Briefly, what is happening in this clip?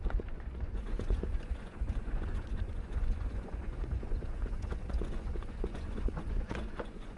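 Mountain bike rattling and clattering over a rocky dirt trail, many irregular knocks and clicks over a steady low rumble of the ride.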